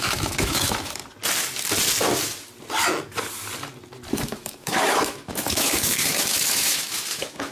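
Plastic shrink wrap being torn and crinkled off a trading-card box, in several uneven bursts of ripping and rustling.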